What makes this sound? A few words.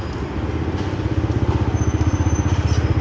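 engine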